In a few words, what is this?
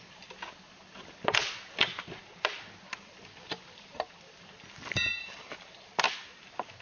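wood chopping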